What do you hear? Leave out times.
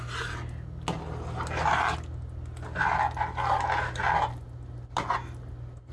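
Metal spoon stirring and scraping through a pot of biscuit dumplings, in irregular scraping strokes with a few sharp clinks of the spoon against the metal pot. A low steady hum runs underneath.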